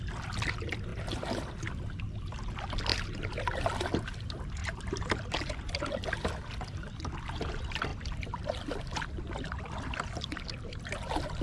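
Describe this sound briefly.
Lake water lapping and splashing in small irregular slaps against a kayak's plastic hull as it moves over a choppy surface, over a steady low rumble.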